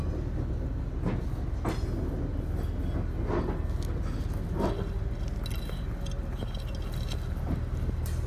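Vintage GE diesel locomotive running at idle, a steady low drone, with a handful of sharp metallic clinks and knocks a second or so apart.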